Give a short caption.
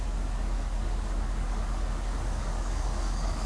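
A vehicle driving: a steady low rumble of engine and road noise with a faint constant hum.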